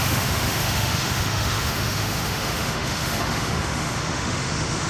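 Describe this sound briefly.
Steady street traffic noise, with motorbike and car engines passing on the road.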